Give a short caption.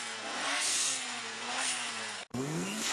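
Turbocharged car engine revved in repeated blips.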